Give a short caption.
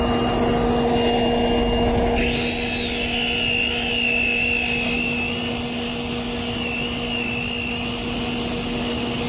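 Circular saw with a DeWalt diamond blade cutting through asphalt, running continuously. Its motor whine wavers up and down in pitch as the load in the cut changes, over a steady low hum.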